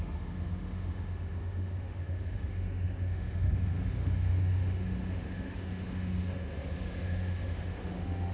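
Passenger train crossing a steel railway bridge overhead: a steady low rumble with a faint engine hum.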